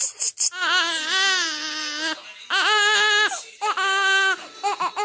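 Newborn baby crying: one long wavering wail, then two shorter cries and a few brief sobs near the end. A quick run of clicks comes just before the first wail.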